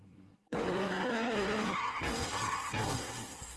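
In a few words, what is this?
kitten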